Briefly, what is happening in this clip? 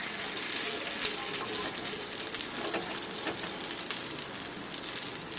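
Oil sizzling steadily as sweet rice-and-jaggery paniyaram batter fries in the wells of a paniyaram pan. A few sharp clicks come as a metal skewer turns the dumplings in the pan.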